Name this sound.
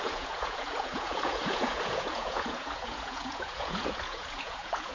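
river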